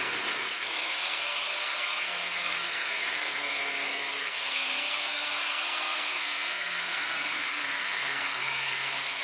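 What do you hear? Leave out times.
Angle grinder with a thin cut-off disc cutting through a hard cast steel handle, a steady loud grinding whine.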